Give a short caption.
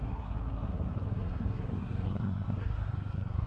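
Motor scooter riding along a rough road, its engine running steadily under loud low rumble of road and wind noise picked up by a bike-mounted action camera.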